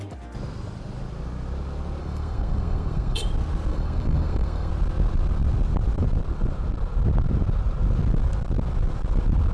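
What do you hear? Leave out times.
Motor scooter being ridden, its small engine under heavy wind noise on the microphone.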